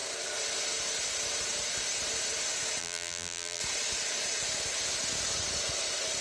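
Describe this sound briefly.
Husqvarna corded electric power cutter's diamond blade running steadily as it grinds a groove through a concrete floor, with a constant high whine.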